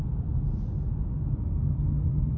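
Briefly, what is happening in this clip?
Steady low road and tyre rumble heard inside a moving car's cabin.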